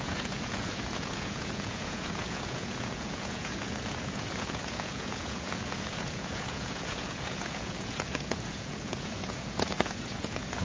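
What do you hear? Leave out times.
Steady rain falling.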